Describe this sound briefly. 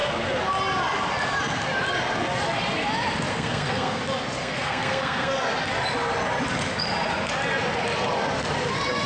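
A basketball being dribbled on a hardwood gym floor, with voices and the footfalls of players and spectators echoing in the large gym.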